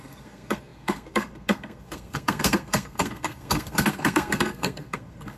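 A run of irregular sharp clicks and knocks, several a second and thickest towards the middle, as of hard objects being handled and tapped together.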